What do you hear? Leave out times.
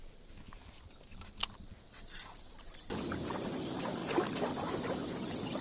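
Scattered knocks and crunches from steps on a stony riverbank, with low wind rumble on the microphone.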